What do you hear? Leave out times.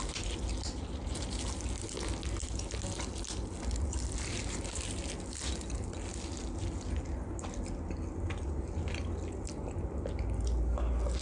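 Close-miked eating of roast duck: chewing and biting meat off the bone, with many sharp mouth clicks and smacks throughout.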